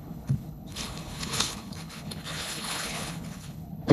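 Soft rustling and crinkling of a paper napkin being handled, with a few small clicks, then a louder thump near the end.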